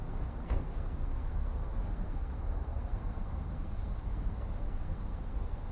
20 October Square, Srem - PA system test
a PA system being set on the square. sound guy testing the system by playing some king of horn sound through it and talking into the microphone. (Roland R-07 internal mics)
Śrem, Poland